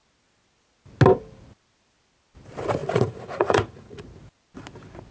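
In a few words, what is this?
handling noise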